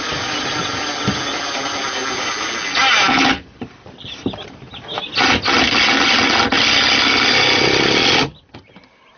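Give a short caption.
Cordless drill driving screws into 2x4 lumber in two runs.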